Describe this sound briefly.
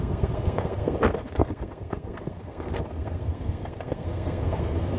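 Wind buffeting the microphone outdoors, heard as an uneven low rumble with a few short knocks.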